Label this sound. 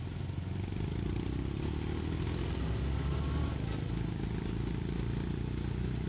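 motorcycle engine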